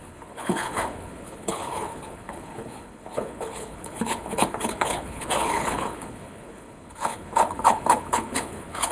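Handling noise of a paper cup worked by gloved hands on a canvas: irregular rustling, scraping and soft knocks, with a quick run of sharp taps about seven and a half seconds in.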